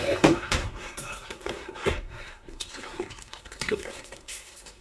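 A man hurriedly gulping water from a plastic bottle, the water sloshing and spilling down onto him, with a quick run of clicks and knocks from handling that is busiest in the first second.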